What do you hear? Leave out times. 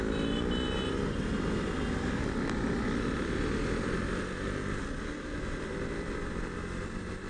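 KTM motorcycles riding together, engines running with the revs rising and falling several times, over a constant rushing noise.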